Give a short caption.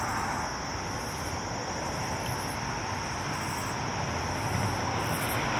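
Night insects chirring in a steady, high, even drone.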